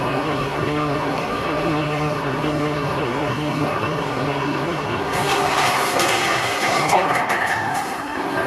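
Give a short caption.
Accurshear hydraulic power shear running.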